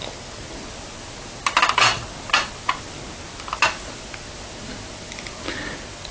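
A few small, sharp clicks and taps from a glass dropper and a stainless-steel and glass vape tank being handled while the tank is filled with e-liquid. There is a quick cluster about one and a half seconds in and single clicks about a second apart after it.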